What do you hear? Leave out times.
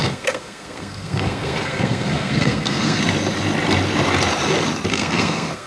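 OO gauge K's Kits LMS Princess Royal model locomotive with an RG4 motor and gearbox, running along the layout track. It makes a whirring motor-and-wheel noise that comes in four stretches, the first two the loudest, with scattered sharp clicks throughout.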